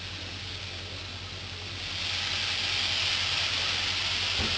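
Mushrooms and smoked chicken sizzling in a hot frying pan as soy sauce is poured in. The sizzle grows louder about two seconds in, over a steady low hum.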